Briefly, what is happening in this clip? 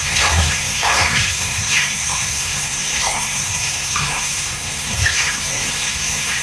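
Water sloshing and splashing in a plastic washbasin as hands scoop it over a chihuahua's back, with small irregular splashes over a steady hiss of running tap water.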